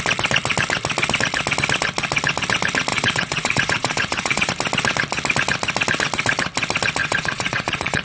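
SH-02 flame-gulper vacuum engine running steadily at speed, its piston and valve making a rapid, even clatter as the flame is drawn into the cylinder on each stroke.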